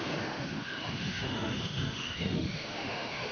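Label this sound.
angle grinder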